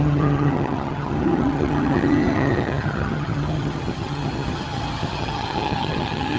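Metro train moving at the station platform: a steady electric motor whine with wheel rumble on the rails. The whine rises and falls in pitch about two seconds in.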